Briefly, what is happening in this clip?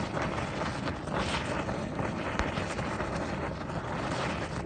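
A boiling geothermal hot spring bubbling and hissing at its vent, a dense, irregular gurgle with steam.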